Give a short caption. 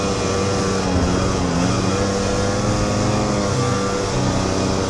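Snowmobile engine running under way, heard from the sled.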